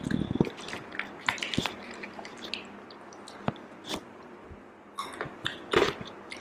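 Chewing and crunching of a black chili-coated Jolochip, a string of irregular crisp crunches with short pauses between them.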